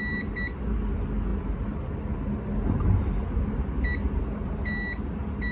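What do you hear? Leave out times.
Multimeter continuity beeper sounding in short, irregular beeps of varying length as probes touch points on the board.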